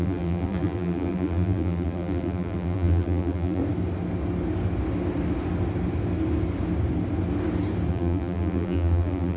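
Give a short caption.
MTR M-Train electric multiple unit heard from inside the car: a steady motor hum with wheel and track rumble as the train runs into a station and slows to a stop.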